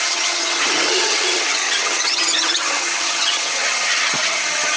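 Jet of water from a pressure-washer spray gun hissing steadily as it blasts a Suzuki Ertiga's removed floor carpet clean, with a wavering whine from the washer running underneath.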